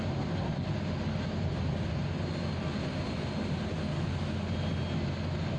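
Mercedes-Benz O405G articulated diesel bus running steadily, heard from inside the cabin: a loud, even drone of the engine and ZF drivetrain with road noise.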